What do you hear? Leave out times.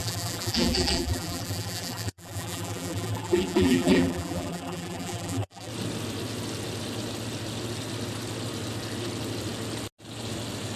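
Palak gosht (spinach and mutton curry) bubbling and sizzling in a cooking pot, a steady noisy hiss.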